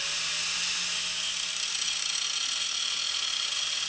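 A high-speed handheld power tool cutting away part of an aluminium engine-mounting bracket. It spins up with a rising whine at the start, then runs steadily with a hissing grind.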